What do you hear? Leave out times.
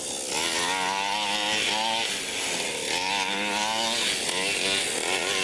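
Small two-stroke gasoline engine of a 1/5-scale Primal RC monster truck, revving up and down over and over as the truck is driven hard.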